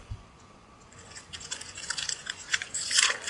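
Trading card pack wrapper crinkling and crackling as it is handled and torn open. It starts about a second in and is loudest near the end, after a soft bump near the start.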